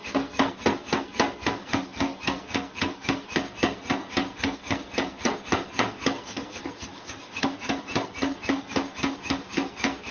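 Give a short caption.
Power hammer pounding a glowing steel bar in rapid, even blows, with a few brief pauses as the bar is repositioned.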